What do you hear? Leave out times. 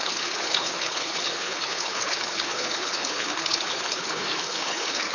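Steady hiss of trickling, running water, with a few faint scattered ticks.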